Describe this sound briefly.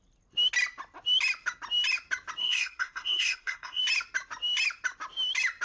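Grey francolin (teetar) calling: a few single sharp notes.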